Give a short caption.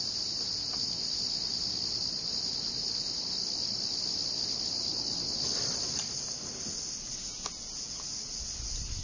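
A steady, high-pitched insect chorus of trilling and buzzing that shifts slightly in pitch a few times, with low rumbles under it at times.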